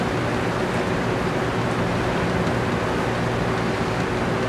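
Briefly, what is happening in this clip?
Steady room background: an even hiss and hum with a faint, constant low tone, and no distinct events.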